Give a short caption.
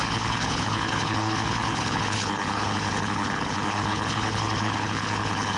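Outboard motor running steadily at a fast idle.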